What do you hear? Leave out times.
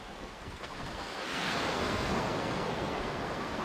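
Sea waves breaking on the shore.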